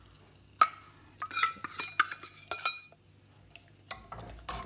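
Steel ladle stirring sambar in a metal cooking pot and knocking against the metal rims: a scatter of sharp metallic clinks, each with a short ring, the loudest about a second in, then a few softer knocks near the end.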